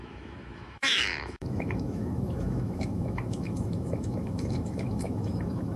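A cat gives one short, loud meow about half a second in. Then a ginger tabby cat laps water from a drinking glass: small, irregular wet clicks over a steady low hum.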